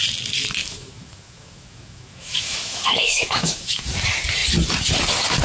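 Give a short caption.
Crinkly plastic sweets packet being handled, giving short scattered rustles and crinkles.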